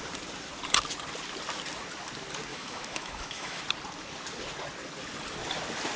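Black Sea surf washing on a sandy beach, a steady hiss, with one sharp click about half a second in and a few fainter ticks.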